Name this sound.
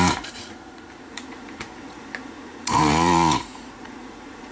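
vacuum pump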